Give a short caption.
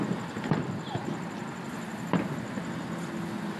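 Aerial firework shells bursting.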